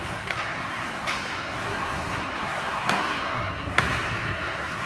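Ice hockey play: about four sharp knocks of sticks and puck, the loudest about three and a half seconds in, over a steady arena din.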